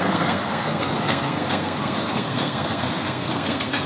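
Small amusement-park ride train running along its narrow-gauge track, a steady rolling rattle of the cars on the rails.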